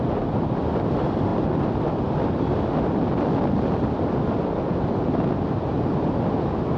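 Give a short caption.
Steady wind noise on the microphone of a camera riding on an open-top Milan Mk4 velomobile at about 60 km/h on asphalt.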